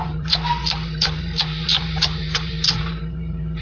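A series of sharp ticks, about three a second, stopping about three seconds in, over a steady low hum.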